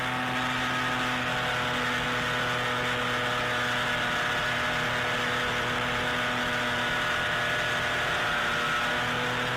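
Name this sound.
aircraft engine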